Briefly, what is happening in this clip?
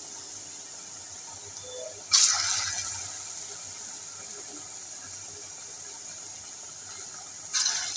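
Batter fritters deep-frying in a wok of hot oil: a steady, faint sizzling hiss with a couple of brief louder spurts.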